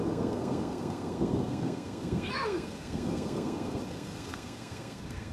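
Heavy rain pattering and splashing on a wet concrete sidewalk, under a low rumble of thunder that slowly fades.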